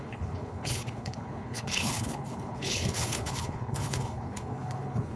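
Ferro rod scraped with a steel striker, a series of short rasping strokes about once a second, throwing sparks onto char cloth and fatwood tinder.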